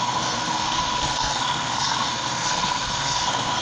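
Small electric drive motor of a Solar Breeze robotic pool skimmer running steadily, a constant hum with a steady tone. A single sharp click near the end.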